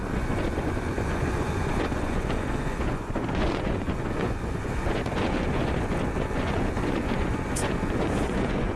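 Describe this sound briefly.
Wind rushing over the microphone of a motorcycle ridden at speed, with the engine's steady low drone underneath.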